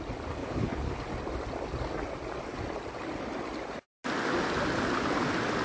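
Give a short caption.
Shallow creek water running over rocks, a steady rush.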